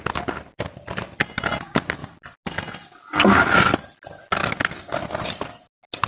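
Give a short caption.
Close-up eating sounds of a man gnawing a chicken leg bone: chewing, crunching on the bone and wet mouth sounds as he sucks his fingers, in irregular bursts with short quiet gaps.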